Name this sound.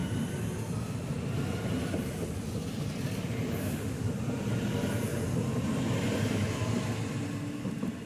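train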